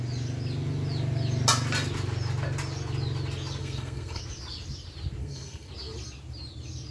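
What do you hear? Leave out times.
A knife chopping cooked chicken on a round wooden chopping block.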